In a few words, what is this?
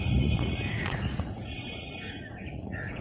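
bird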